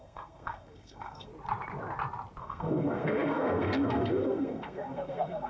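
Horses' hooves clopping at a walk on a paved street, a group of riders moving off together. About two and a half seconds in, a crowd's many overlapping voices swell up over the hoofbeats.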